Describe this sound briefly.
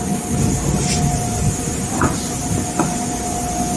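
Hands handling a small metal amplifier case: scattered light clicks and taps.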